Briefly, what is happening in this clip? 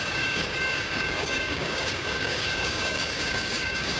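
Freight cars rolling past on the rails: a steady rumble and wheel noise with faint clicks, and thin steady high-pitched squealing tones over it.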